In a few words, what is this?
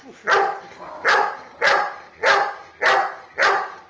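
dog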